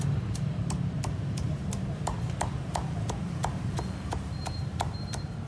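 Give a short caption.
Cleaver chopping crispy-skinned roast pork on a round wooden cutting board.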